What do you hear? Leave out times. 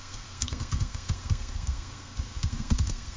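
Typing on a computer keyboard: a quick, irregular run of keystrokes, entering an email address and password into a web form.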